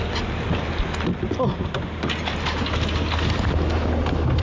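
Irregular knocks and clatter as a white plastic cooler lid is lifted and handled in an aluminium jon boat, over a steady low hum.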